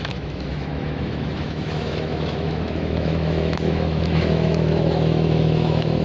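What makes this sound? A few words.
vehicle engine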